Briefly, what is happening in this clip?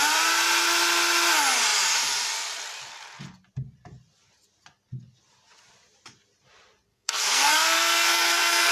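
Homemade mini wood-cutting machine, eight small DC motors geared to a saw blade and a dust fan, running with a high motor whine.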